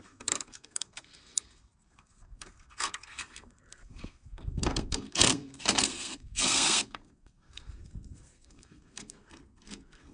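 Hand tools and parts being handled while working on a go-kart: scattered clicks, clinks and knocks, with a short rushing burst of noise about six and a half seconds in.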